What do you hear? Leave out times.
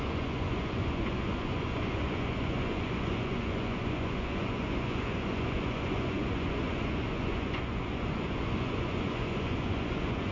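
Steady rushing of whitewater rapids churning through a narrow rock canyon.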